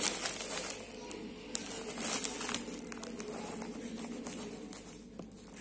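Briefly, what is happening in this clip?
Two domestic cats crunching dry kibble.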